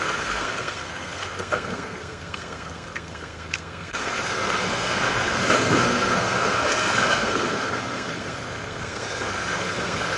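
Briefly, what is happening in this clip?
Small ocean waves surging over shoreline rocks and draining back.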